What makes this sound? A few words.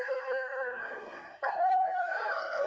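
wolf-dog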